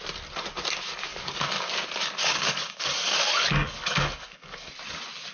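Softbox packaging being handled and opened: scattered rustling and clicks, a longer crinkling rustle about three seconds in, then two dull thumps.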